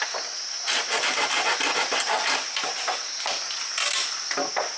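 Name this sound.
bamboo cutting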